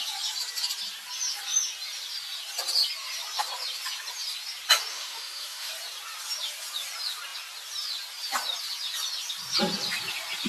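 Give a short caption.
Birds chirping and twittering, with many short high chirps throughout.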